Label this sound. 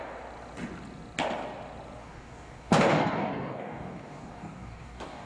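baseball impact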